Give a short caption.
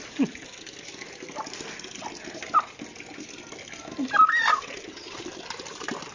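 Tap water running and splashing onto a broody hen held under the spout, a soaking meant to break her broodiness.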